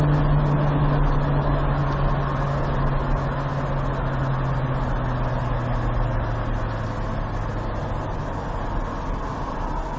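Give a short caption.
Steady tyre and road noise from a car driving on a highway interchange.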